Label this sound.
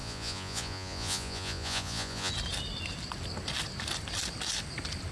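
spit roast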